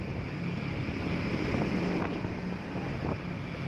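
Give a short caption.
Suzuki Raider 150 Fi motorcycle's single-cylinder four-stroke engine running on the move, its note wavering a little as speed changes. Heavy wind noise on the microphone runs over it.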